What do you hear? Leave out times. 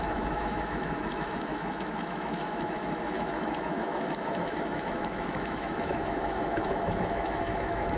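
Steady hum of a distant boat motor heard underwater, holding a few steady tones over a hiss.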